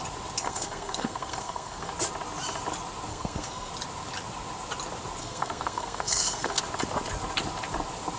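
Two European badgers crunching peanuts and rice from a plastic tray: irregular crunching and clicking of nuts, with a louder rustling burst about six seconds in, over a faint steady hum.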